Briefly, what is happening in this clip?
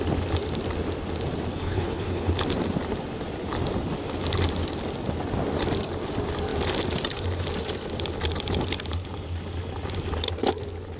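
Mountain bike riding a dirt trail: steady wind rumble on the action camera's microphone, with tyre noise and rattles from the bike and occasional sharper knocks over bumps.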